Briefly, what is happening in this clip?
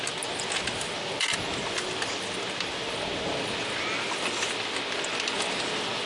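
Steady hiss of light rain falling outdoors.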